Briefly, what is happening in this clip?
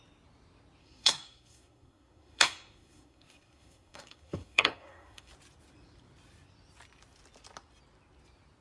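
Sharp hammer knocks on a steel axe head as it is fitted onto a wooden handle.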